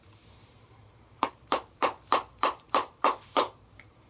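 A Copenhagen dip tin being packed: about nine sharp, evenly spaced taps, roughly three a second, starting about one and a half seconds in.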